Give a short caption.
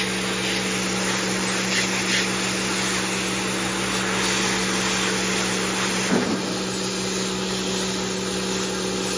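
Pressure washer running steadily with a constant hum, its water jet spraying against a lawn mower's deck and engine.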